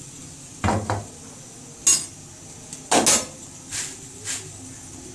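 Iron tawa clanking against the metal gas-stove grate as it is handled and the chapati turned: a series of short metallic knocks, the sharpest about one and a half seconds in and a quick double knock a second later, fading to softer taps.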